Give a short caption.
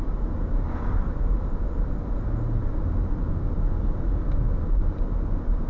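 Steady low rumble of a car's engine and tyres heard from inside the cabin while driving slowly along a street, picked up by a dashcam microphone.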